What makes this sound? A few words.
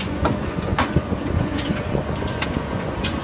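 scrap car crash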